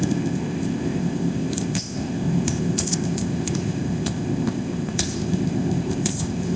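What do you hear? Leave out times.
Irregular sharp metallic clicks and ticks from a hook pick working the pins inside a large Ace padlock's cylinder under a tension wrench, with the shackle still locked.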